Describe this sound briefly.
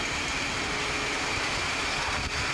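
Passenger train of coaches running along the line, heard from the train itself: steady wheel-on-rail rumble and rushing air.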